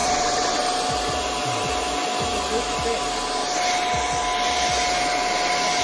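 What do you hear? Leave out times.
Handheld hair dryer running steadily: a rush of air with a steady high motor whine over it.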